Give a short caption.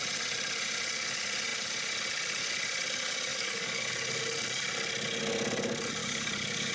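Turning gouge cutting a spinning cherry platter blank on a wood lathe: a steady, rough shearing as shavings fly off, over the running lathe.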